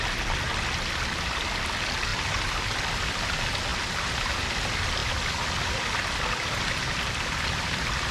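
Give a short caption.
Koi pond waterfall and babbling brook: water splashing and trickling steadily.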